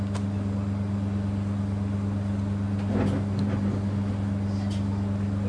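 Steady low electrical hum, with a few faint clicks and a brief faint rustle about three seconds in.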